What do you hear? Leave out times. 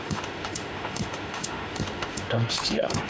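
Computer mouse button clicking.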